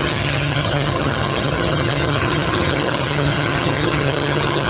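Milk boiling among grated carrots in a wok on high flame, a steady bubbling simmer as the milk reduces and dries off for carrot halwa. A low steady hum sits underneath.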